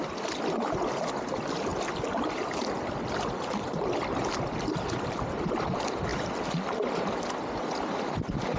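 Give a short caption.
River water rushing and splashing around a packraft as it runs shallow rocky riffles.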